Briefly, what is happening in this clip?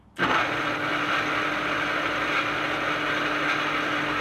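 A series of sharp metallic clinks and knocks as parts of an old drill press and a steel disc are handled.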